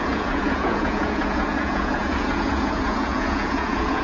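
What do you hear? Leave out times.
A heavy engine idling steadily.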